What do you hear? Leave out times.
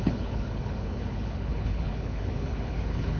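Two SRT Alsthom diesel-electric locomotives pulling express parcel train 985 away from the platform.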